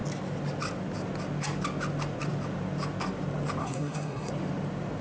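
Small metal parts of an e-cigarette clearomizer clicking and ticking as its threaded base ring is unscrewed and handled: a scatter of light clicks, the loudest a little under two seconds in, over a steady low hum.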